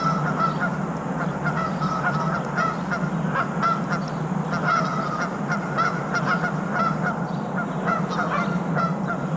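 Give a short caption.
Geese honking, short calls repeated over and over, with a steady low hum underneath.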